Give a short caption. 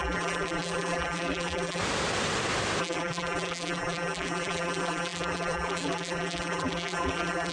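Mountain stream rushing over rocks and a small waterfall: a steady, even rush of water.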